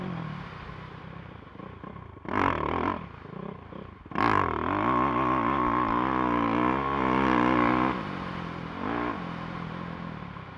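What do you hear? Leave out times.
A 450cc four-stroke dirt bike engine revving hard and backing off again and again as it is ridden, the pitch climbing and dropping with the throttle.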